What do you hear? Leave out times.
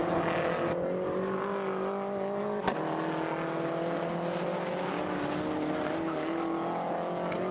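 Touring and GT race cars' engines running hard as cars pass one after another, the engine notes climbing slowly and breaking off several times at gear changes.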